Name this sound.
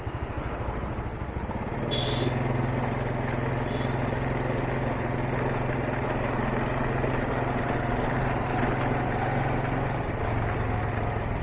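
motorbike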